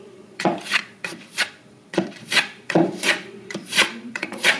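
Metal filling knife scraping and spreading filler into a plaster gap in short repeated strokes, about two to three a second, starting under half a second in.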